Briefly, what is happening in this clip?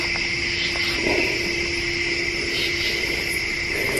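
A steady, unbroken chorus of night insects, with a few faint soft rustles.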